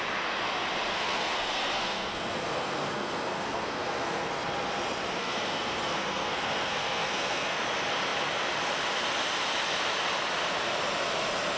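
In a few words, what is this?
jet engine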